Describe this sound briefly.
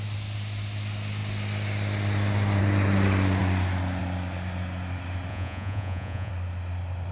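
Heavy truck passing on a highway.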